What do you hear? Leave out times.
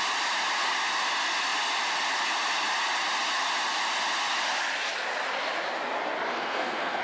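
Target drone's engine running steadily at high power on the launch rail, a loud, even engine tone over hiss.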